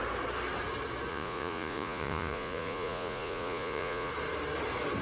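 Handheld hair dryer running steadily, a loud even rush of air and motor, switched off at the very end.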